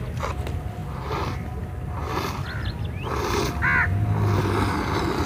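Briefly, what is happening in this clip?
Goat being hand-milked.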